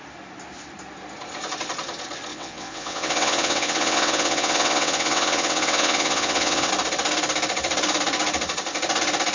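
A small motorised machine running with a fast, even rattle over a steady hum, growing loud about three seconds in and easing off near the end.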